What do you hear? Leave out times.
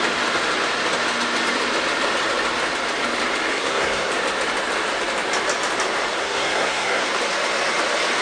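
K-Line 3-rail O-gauge Alco diesel model train running on the track.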